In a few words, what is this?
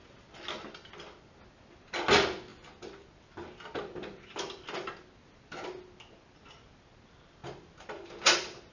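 hand tools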